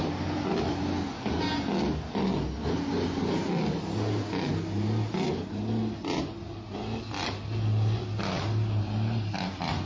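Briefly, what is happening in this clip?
A heavy dump truck's diesel engine pulls away and accelerates.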